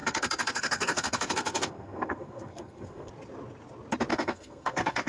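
Rapid clicking in bursts, about a dozen sharp clicks a second, from a hand tool worked against the underside of a homemade table saw's wooden top. There is a long burst, a pause of about two seconds, then two shorter bursts near the end.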